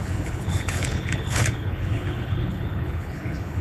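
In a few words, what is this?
drawing on paper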